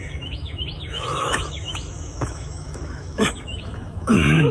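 A man doing burpees on cardboard laid over concrete: light slaps and knocks of hands and feet landing, and breathing. Near the end there is a short strained grunt as he works through the push-up.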